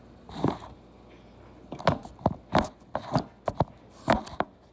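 About ten sharp wooden knocks, irregularly spaced, one near the start and the rest in a quick run in the second half: a kitchen knife and hands working on a wooden cutting board.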